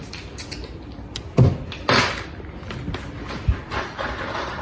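Mighty Beanz, small hard plastic capsules, clicking and clattering against the plastic flip track tube: scattered light clicks, with two sharp knocks about one and a half and two seconds in.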